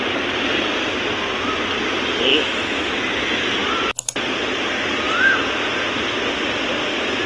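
Steady outdoor city street ambience: an even hiss of traffic and crowd noise with faint distant voices now and then. It drops out briefly about four seconds in, then carries on the same.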